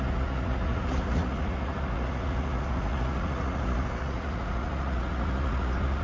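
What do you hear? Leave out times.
Car engine and road noise heard from inside the cabin while driving, a steady low drone.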